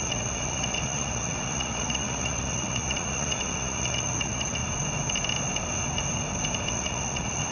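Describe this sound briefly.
Steady chorus of night insects, such as crickets, giving a continuous high-pitched trill.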